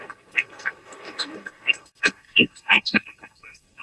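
Scattered faint clicks and knocks at a lectern microphone, a few sharper ones about two to three seconds in, as people move and handle things around the lectern.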